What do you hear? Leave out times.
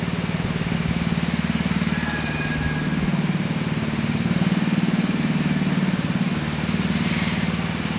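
A steady low drone of a running motor.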